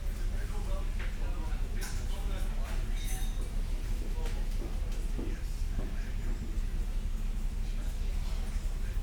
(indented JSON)
{
  "title": "Unnamed Road, United Kingdom - ferry ... cafeteria ...",
  "date": "2018-05-19 07:00:00",
  "description": "Kennecraig to Port Ellen ferry to Islay ... the cafeteria ... lavaliers mics clipped to baseball cap ...",
  "latitude": "55.81",
  "longitude": "-5.48",
  "altitude": "1",
  "timezone": "Europe/London"
}